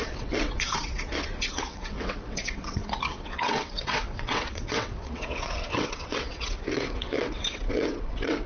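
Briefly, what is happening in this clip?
Hard ice being bitten and chewed.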